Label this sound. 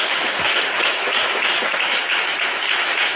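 applause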